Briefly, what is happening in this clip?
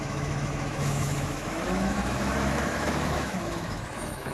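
Side-loading garbage truck working a kerbside bin collection: the engine revs up and falls back several times as it drives the hydraulic arm that lifts and tips the wheelie bins. Sharp knocks from the bins and arm and short air-brake hisses come in between.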